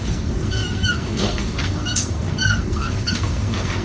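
Dry-erase marker squeaking on a whiteboard as lines are drawn: several short, high squeaks, with a few scratchy strokes between them.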